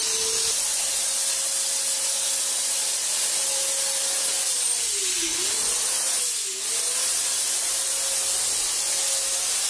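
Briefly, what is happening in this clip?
Handheld electric ULV cold fogger spraying disinfectant mist: its blower motor whines steadily over the hiss of the spray. Several times the whine sags in pitch and climbs back again.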